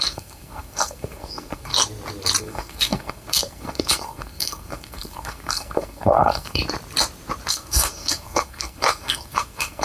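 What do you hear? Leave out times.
Close-miked chewing of rice and chicken curry eaten by hand: a rapid run of wet mouth clicks.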